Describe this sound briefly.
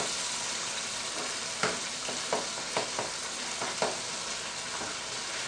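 Chicken and tomatoes sizzling steadily in a nonstick karahi, stirred with a spatula that scrapes and clicks against the pan now and then.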